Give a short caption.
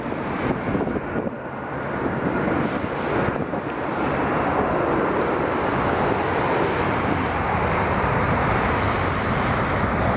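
Twin-engine jet airliner's engines running on the runway.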